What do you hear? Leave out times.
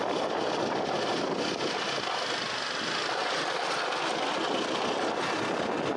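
Motorcycle engine running as the bike rides along, mixed with wind and road noise.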